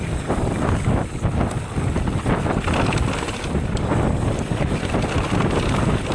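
Mountain bike descending rough downhill trail: wind buffeting the microphone over a steady low rumble of tyres on dirt, with irregular small knocks and rattles from the bike.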